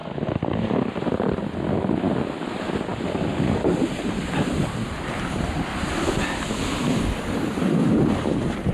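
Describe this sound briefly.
Wind rushing over the camera microphone as a snowboard slides down a snowy slope, with the board scraping over the snow. The rushing noise rises and falls throughout.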